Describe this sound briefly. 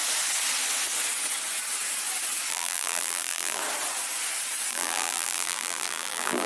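Steady hissing background noise of a factory workshop.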